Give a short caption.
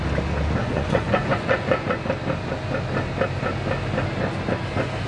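Heavy diesel mining machinery running steadily: a CAT 6020B hydraulic mining shovel and a crawler dozer.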